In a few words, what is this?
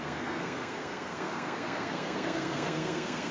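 traffic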